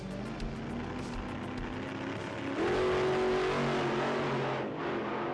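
Engine revving: it climbs sharply to a high, steady pitch about two and a half seconds in, holds there, eases off about two seconds later and fades away.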